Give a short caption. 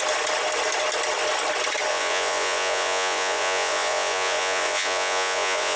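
Steady mechanical hum of commercial kitchen machinery, with a few light metallic clinks as wok-burner parts are handled over a steel bowl.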